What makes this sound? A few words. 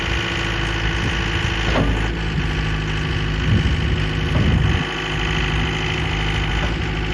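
skid steer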